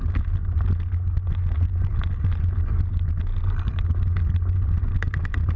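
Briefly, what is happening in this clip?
Steady, loud low rumble of riding along a dirt trail, holding an even pitch throughout, with a few faint clicks.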